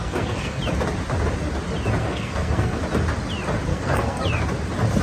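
Birds chirping faintly, a scatter of short, high, falling chirps every half second or so, with a soft tick near the start.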